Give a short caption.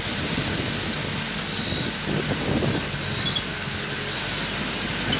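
Small truck's engine running as it drives along a rough dirt road, heard from the back of the truck, with gusts of wind on the microphone now and then.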